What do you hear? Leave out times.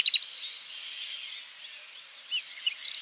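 Songbird singing outdoors.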